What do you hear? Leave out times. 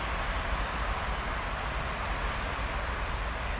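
Steady outdoor city street background: a continuous low rumble with a wash of traffic and street noise, no single event standing out.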